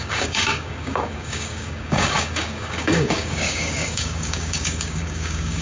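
Small threaded metal parts clinking inside a plastic bag as it is handled and set down on a wooden table: a few sharp knocks, the loudest about a second and nearly two seconds in, then a run of light ticks near the end.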